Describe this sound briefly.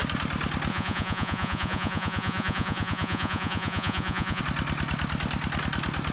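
Two-wheel walking tractor's single-cylinder diesel engine running steadily under load with a fast, even firing beat as it drives its cage wheels and plough through flooded paddy mud.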